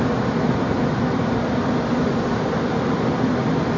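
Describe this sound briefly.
Shipboard machinery of the research vessel R/V Knorr running: a steady droning hum over an even noise.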